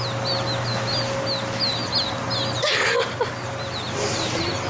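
Chicks peeping: a run of short, high chirps, each falling in pitch, two or three a second, as they squabble over a worm. A brief louder burst of noise comes about three seconds in.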